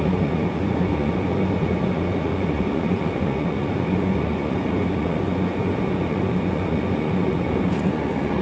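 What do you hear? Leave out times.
Steady, unchanging machine hum with a low drone and a faint high tone.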